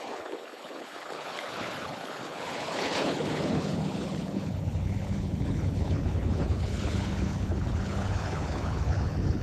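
Sea waves splashing and washing, with wind noise on the microphone. About three and a half seconds in, a heavier low rumble joins and the sound grows louder.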